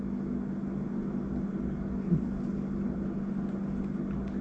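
Steady low background hum, with one brief faint knock a little past two seconds in as fingers handle small parts on a baitcasting reel's side plate.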